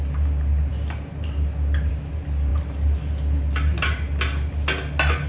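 Sharp clicks and taps of a plastic spoon against a stainless steel bowl as yogurt is scooped out: a few scattered at first, then a quicker run of clicks in the second half. A steady low hum runs underneath.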